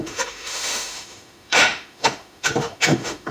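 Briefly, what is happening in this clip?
Sawdust bedding being scraped and gathered across the floor of a glass hamster tank: stretches of rustling, scraping noise broken by many sharp clicks and knocks.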